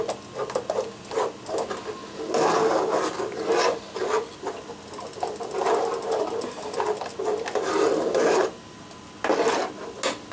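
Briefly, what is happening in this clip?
A utensil scraping and knocking against the inside of a stainless-steel saucepan as a liquid mixture is stirred, in irregular strokes with a few longer, louder stretches of scraping.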